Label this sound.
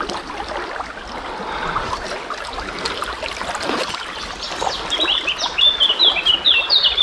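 river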